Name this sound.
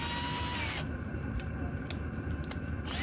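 cordless drill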